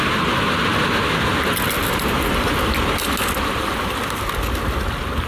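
Sea water washing steadily, with a scattered run of sharp clicks and ticks in the middle.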